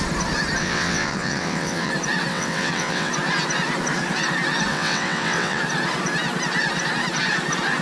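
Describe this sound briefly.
Snow geese calling: many overlapping honks blending into a dense, steady chorus.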